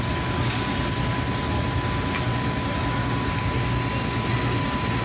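Steady drone of a passenger ferry's engines heard from the deck, a low pulsing hum under an even hiss, with a faint high tone running through it.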